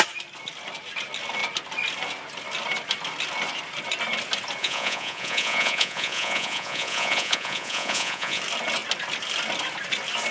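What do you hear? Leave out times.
15 hp International Harvester stationary gas engine running on its factory truck, its valve gear, governor and flywheels making a steady fast metallic clatter.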